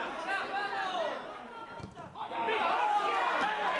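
Several people shouting and talking over one another, unintelligible, with a short break about halfway through.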